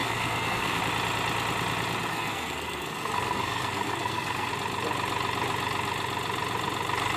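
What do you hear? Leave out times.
Eicher 548 tractor's three-cylinder diesel engine running steadily while it drives the hydraulics that tip the loaded trolley bed.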